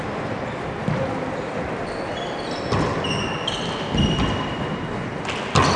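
Handball rally: the small rubber ball slapped by hand and smacking off the wall and floor, about four hits with the loudest near the end, with sneakers squeaking on the hardwood court floor in the middle of the rally.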